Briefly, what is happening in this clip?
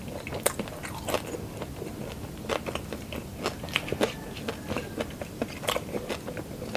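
Close-miked biting and chewing of crispy chicharon bulaklak (deep-fried pork mesentery): many sharp, irregular crunches.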